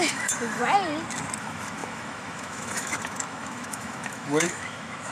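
Voices saying "wait" at the start and again near the end. In between there is only faint steady outdoor background noise, with a few small clicks.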